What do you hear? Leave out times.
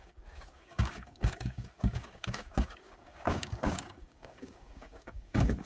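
Food scraps tipped out of a cardboard box into a worm bed, with irregular thumps and knocks, rustling and scraping of the box, and a wooden cover board being handled and laid back down.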